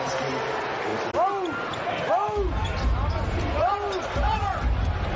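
Basketball game sound in an arena: sneakers squeaking on the hardwood court and a ball bouncing over crowd noise. A run of short squeaks comes in the middle, and a low rumble joins from about two and a half seconds in.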